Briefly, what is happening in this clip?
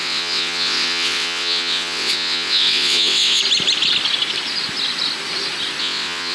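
Outdoor ambience of small birds chirping.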